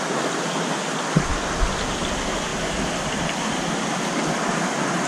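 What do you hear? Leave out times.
Steady rushing and splashing of water from a large aquarium's filtration return pipes churning the surface.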